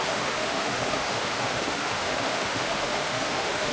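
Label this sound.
waterfall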